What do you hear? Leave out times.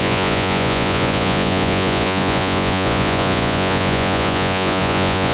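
Large waterfall in flood, brown floodwater pouring over a rock ledge and through rapids: a loud, steady rush of water that never lets up.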